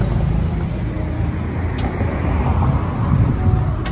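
Steady low rumble of road traffic, with two sharp clinks, one about two seconds in and one near the end.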